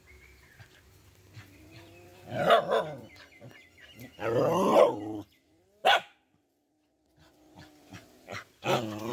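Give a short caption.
A cat and dogs squaring off.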